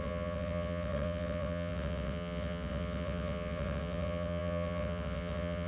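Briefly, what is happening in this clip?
A small boat's outboard motor running steadily at an even pitch, pushing the boat along.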